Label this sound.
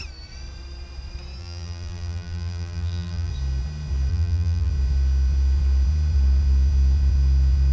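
drone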